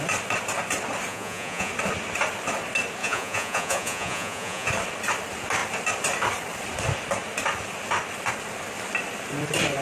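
Metal spatula scraping and clinking against a frying pan in irregular strokes as food is stir-fried, over a faint steady hiss.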